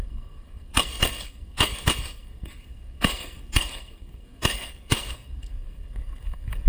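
Pistol shots fired in quick pairs: eight shots as four double taps, the first two pairs a quarter-second apart, the last two about half a second apart. A dull low thump follows near the end.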